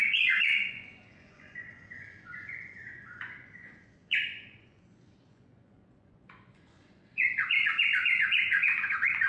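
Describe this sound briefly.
Yellow-vented bulbul singing.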